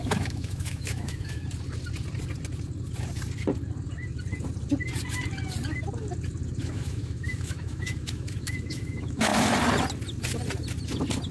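Chickens clucking faintly in the background, with a few short high chirps. About nine and a half seconds in, a short loud rush of water poured from a dipper over the dog being bathed.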